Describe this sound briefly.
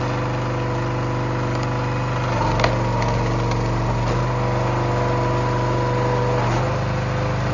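Small gasoline engine of a hydraulic log splitter running steadily.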